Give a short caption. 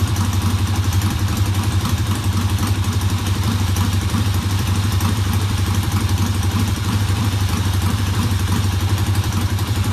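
1967 Triumph motorcycle engine being kick-started: a few clunks from the kick-start.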